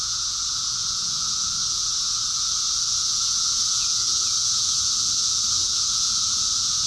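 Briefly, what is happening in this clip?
Chorus of Brood X periodical cicadas (Magicicada): a dense, steady buzzing drone in two layers, a high band over a lower droning band, growing gradually louder.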